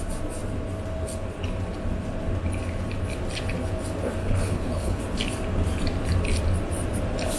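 Soft scratching and small irregular clicks of a plastic toothbrush scrubbing a dog's teeth, over a low rumble of handling noise.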